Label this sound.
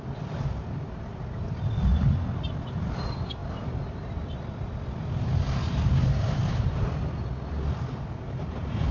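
background rumble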